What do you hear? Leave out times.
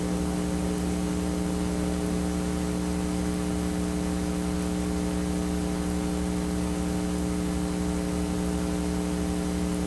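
Steady electrical mains hum with hiss, unchanging in level, on a blank stretch of the tape transfer's audio line where no recording is playing.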